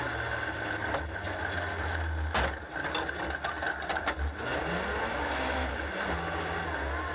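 Superstox race car's engine running at low revs, heard from inside the cockpit, with the car rattling and one sharp knock about two seconds in. The engine note rises briefly about four and a half seconds in.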